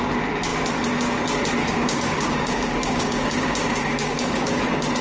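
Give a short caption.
Handwheel-driven tilting mechanism of a coefficient-of-friction apparatus being cranked, grinding with rapid, irregular clicks as the tabletop is raised.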